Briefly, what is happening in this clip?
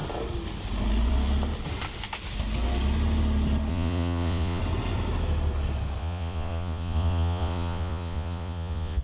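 Crawler bulldozer's diesel engine running under load as the machine pushes soil.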